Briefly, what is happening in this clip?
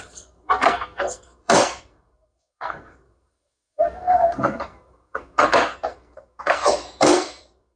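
Hard plastic knocks and clunks as the lid and inner compartment of a Sunhouse evaporative air cooler are handled: a series of short, separate knocks.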